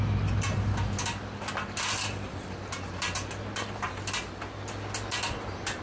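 Irregular clicks and taps of a giant schnauzer's claws and paws on the rungs of an aluminium ladder as the dog climbs down, spaced roughly half a second apart. A low hum fades out about one and a half seconds in.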